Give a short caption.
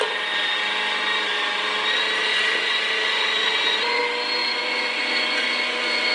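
Electric meat grinder motor running with a steady whine while mincing onion, its pitch shifting a little a few times.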